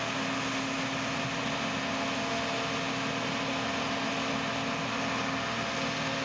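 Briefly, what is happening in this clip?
John Deere 5830 self-propelled forage harvester running steadily while chopping maize: a continuous loud mix of engine noise and several held tones, with no pauses.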